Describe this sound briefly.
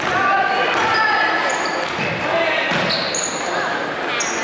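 Basketball being dribbled on a hardwood gym floor during live play, with indistinct shouting from players and spectators echoing around a large gym. Short high sneaker squeaks are scattered throughout.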